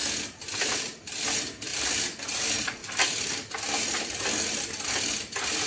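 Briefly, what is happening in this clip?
A hand-pulled chain hoist ratcheting.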